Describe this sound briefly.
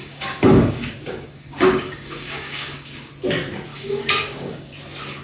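Washing dishes by hand at a sink: irregular knocks and clatters of bowls and pans against each other and the basin, with some water.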